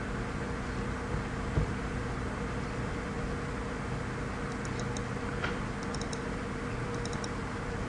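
Steady low hum and hiss of room or computer noise, with a few faint small clicks of a computer mouse in the second half as folders are double-clicked open.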